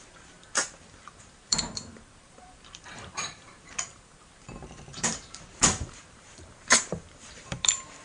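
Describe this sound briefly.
Metal spoons clinking and scraping against ceramic bowls and plates as food is served.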